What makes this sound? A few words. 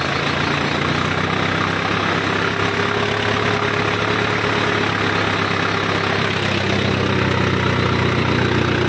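tractor engine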